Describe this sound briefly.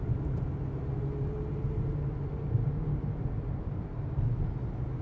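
Car engine and road noise heard from inside the cabin as the car drives off from a green light and cruises: a steady low rumble.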